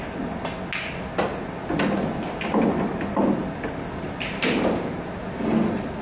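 Pool balls in play on a billiard table: a sharp click of the cue tip on the cue ball about a second in and a ball-on-ball click just after, then several heavier knocks of balls hitting the cushions and dropping into the pockets, and one more click near the end.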